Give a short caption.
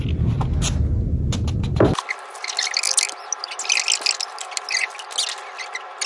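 Sheets of printer paper being handled, rustling with scattered clicks over a low rumble.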